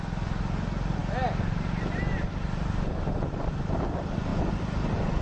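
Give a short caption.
Loud, steady low rumble of wind buffeting the microphone of a camera moving alongside the runners.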